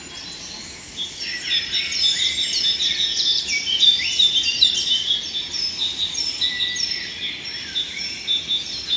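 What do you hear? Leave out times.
Several small songbirds singing and calling over one another in quick chirps and trills.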